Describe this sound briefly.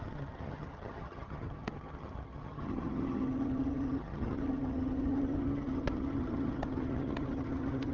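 KTM RC390's single-cylinder engine under way, its note climbing steadily in each gear and breaking off briefly at several gear changes.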